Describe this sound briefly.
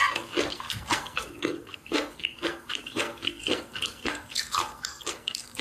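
Close-miked eating of udon noodles in hot-pot broth: wet chewing and mouth clicks throughout.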